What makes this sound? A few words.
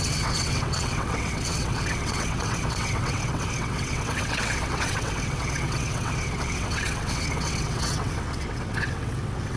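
fishing reel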